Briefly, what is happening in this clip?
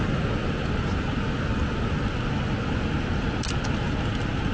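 Steady low rumbling background noise with a few faint clicks.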